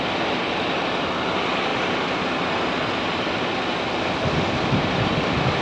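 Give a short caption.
Scania fire truck's diesel engine running while parked, heard close up as a steady, loud rush.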